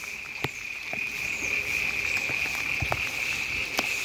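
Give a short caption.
A steady high-pitched chorus of insects chirring, with light rain falling and scattered sharp taps and ticks.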